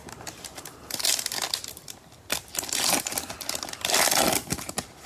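A foil trading-card pack of 2020 Panini Select football cards being torn open and crinkled by gloved hands, in three bursts of crinkling over a few seconds, with small clicks from handling.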